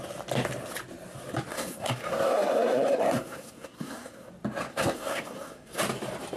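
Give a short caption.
A cardboard shipping box being cut and opened by hand: tape slit, flaps pulled back and cardboard handled, with scraping, rustling and irregular sharp clicks and knocks.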